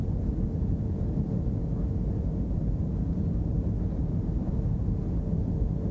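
Airbus A321 cabin noise on approach to landing: a steady low roar of engines and airflow heard from a window seat, with a faint steady hum over it.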